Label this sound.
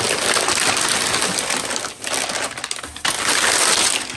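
plastic bag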